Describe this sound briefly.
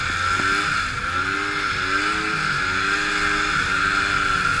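Polaris XLT 600 snowmobile's two-stroke engine running hard through deep powder, its revs rising and dipping again and again as the throttle is worked, over a steady high whir.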